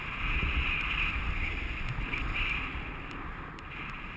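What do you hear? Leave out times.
Snowboard sliding and carving over groomed snow: a steady scraping hiss that swells and fades through the turns, mixed with wind rushing over the camera's microphone.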